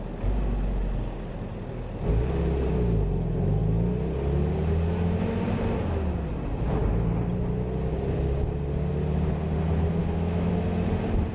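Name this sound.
jeep engine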